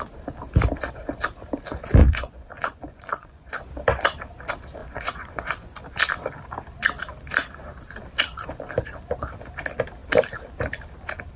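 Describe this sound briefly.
Close-miked eating: a person biting and chewing chicken and rice eaten by hand.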